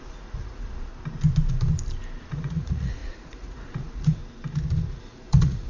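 Typing on a laptop keyboard in irregular bursts of keystrokes, with two sharper, louder key hits near the end.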